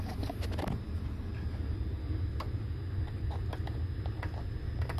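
Scattered small clicks and taps of a multimeter and its probes being handled, with one louder knock about a second in, over a steady low hum.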